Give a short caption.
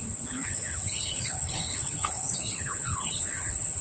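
Outdoor ambience of insects keeping up a steady, high-pitched drone, with many short bird chirps scattered over it. There are two sharp clicks.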